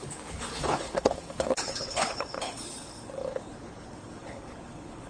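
Children's toys being handled and knocked together on the floor: a scatter of light knocks and clicks with a short rattle over a couple of seconds, then a brief faint tone about three seconds in.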